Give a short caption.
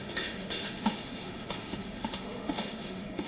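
Jhalmuri being mixed in a stainless-steel tin: puffed rice and other ingredients rattling and scraping against the metal.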